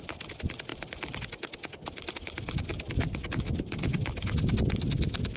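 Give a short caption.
A knife carving thin curls down a wooden stick to make a feather stick for fire-lighting: rapid, sharp ticks.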